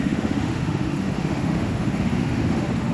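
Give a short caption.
Military helicopter running, a loud, steady rotor beat.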